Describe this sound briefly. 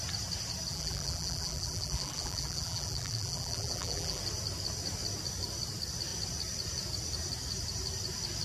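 Forest ambience: a steady high-pitched insect drone over a low rumble, with a few faint chirps and small clicks.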